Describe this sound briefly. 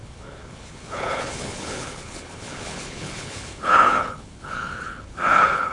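A man breathing hard after waking with a start.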